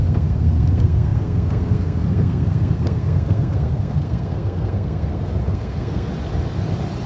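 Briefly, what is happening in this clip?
Motor City Wash Works tunnel car wash heard from inside the car: water spray and cloth washing over the body and glass, a steady low rumbling wash.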